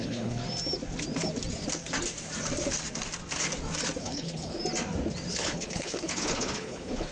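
Domestic racing pigeons cooing in a loft, with scattered clicks and rustling and a few short high chirps.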